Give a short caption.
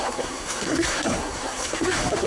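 Kayak paddle strokes on a river: irregular water splashes and drips as the blades dip and lift.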